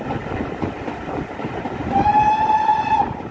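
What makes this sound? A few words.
steam whistle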